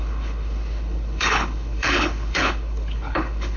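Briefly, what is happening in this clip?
Kitchen knife mincing ginger on a plastic cutting board.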